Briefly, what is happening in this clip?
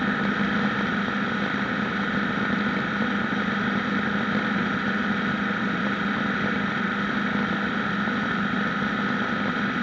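BMW R1150GS's flat-twin boxer engine running steadily, with a steady high whine over the engine note.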